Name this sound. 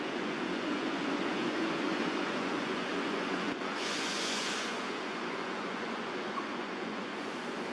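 traffic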